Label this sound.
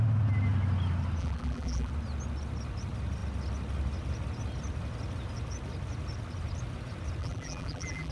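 car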